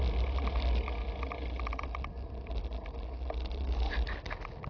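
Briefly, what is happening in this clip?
Bicycle riding along with the tyres running over pavement, wind rumbling on the camera's microphone, and scattered small clicks and rattles.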